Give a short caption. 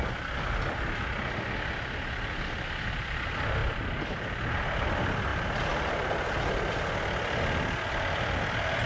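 A vehicle on the move.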